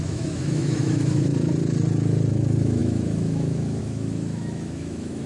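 A low rumble with a steady hum in it, building to its loudest about two and a half seconds in and then fading away.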